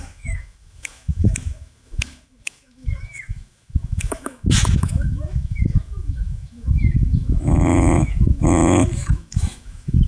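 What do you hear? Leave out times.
A dog whining in two drawn-out calls, among scattered knocks and rustles.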